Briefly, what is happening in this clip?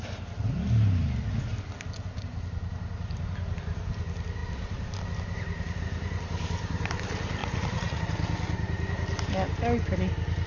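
A motor vehicle's engine idling nearby.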